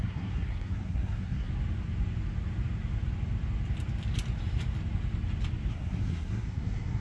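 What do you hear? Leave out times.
A steady low engine rumble.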